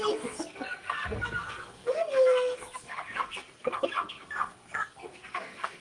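Chickens clucking and calling together in many short overlapping calls, with one longer, drawn-out call a little over two seconds in standing out as the loudest.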